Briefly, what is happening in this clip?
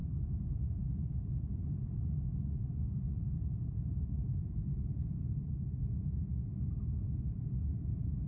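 Boeing 747-400 airliner heard from inside the cabin during its takeoff roll and initial climb: a loud, steady, deep rumble from its four engines at takeoff thrust.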